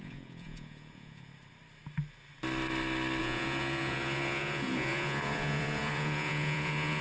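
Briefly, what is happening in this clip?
Gio X33 140cc pit bike's single-cylinder four-stroke engine heard up close while riding. It winds down and drops to a low, quiet run.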